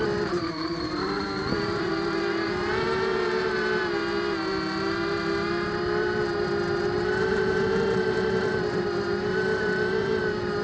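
Blade 200QX quadcopter's four brushless motors and propellers whining, heard from its onboard camera: the pitch jumps up at the start as it spins up and lifts off, then holds a steady, slightly wavering hum as it climbs.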